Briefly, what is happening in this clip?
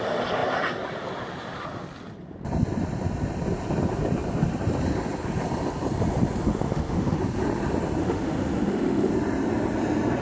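Infiniti Q50S engine running and its tyres spinning on snow as the car drifts, a loud, steady rumble.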